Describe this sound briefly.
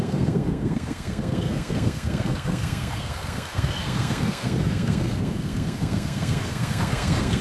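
Wind buffeting the microphone in a steady low rumble, over small waves lapping at the water's edge.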